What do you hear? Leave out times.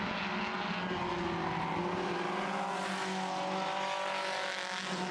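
A pack of compact stock cars, a Honda Civic among them, racing on a paved oval. Several engines run at once, their revs rising and falling as the cars pass and overlap.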